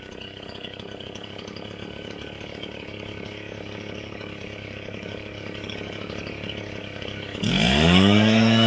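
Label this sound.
leaf blower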